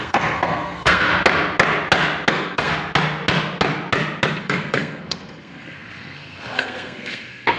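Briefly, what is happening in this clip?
Soft-faced mallet tapping a uPVC glazing bead into the window frame to clip it in over the glass.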